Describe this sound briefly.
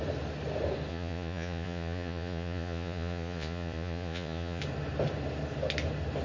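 Freightliner SD garbage truck with a McNeilus rear-loader body, its diesel engine idling steadily, with a few sharp knocks and clatters from trash being handled.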